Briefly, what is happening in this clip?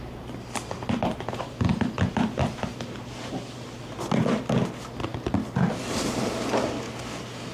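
Hands handling a cardboard box and its packaging: scattered taps, knocks and thunks in irregular clusters.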